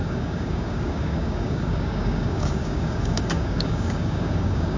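Steady low rumble inside a stationary car's cabin, with a few faint clicks about two and a half to three and a half seconds in.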